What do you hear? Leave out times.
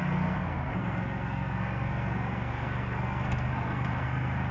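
25 hp Kohler V-twin engine in a 1987 Dodge Ram 50 pickup running steadily under load at around 4,000 rpm while the truck cruises, heard from inside the cab.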